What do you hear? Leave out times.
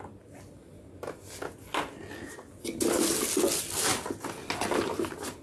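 Paper instruction manual being pulled out and unfolded, rustling and crinkling in several spells.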